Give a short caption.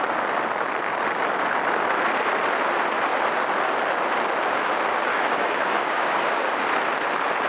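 Steady rush of wind and sea surf, with wind buffeting the microphone.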